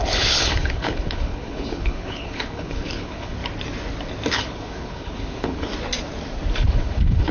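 A person eating rice by hand: small wet mouth clicks and smacks of chewing, with a short hiss about half a second in as a handful goes into the mouth. Near the end come a few louder low knocks and squishes as the hand works rice on the plate.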